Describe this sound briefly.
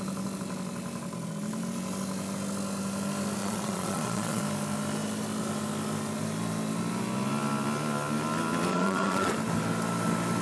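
Small youth ATV engine running, its pitch rising and falling as the throttle is worked.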